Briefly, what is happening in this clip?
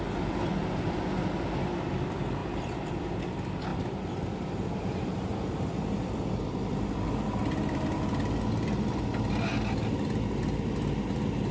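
JCB backhoe loader's diesel engine running steadily under working load as the backhoe digs and swings.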